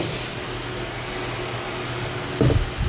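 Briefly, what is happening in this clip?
Wiping down an electric coil-burner stovetop with a paper towel: rubbing.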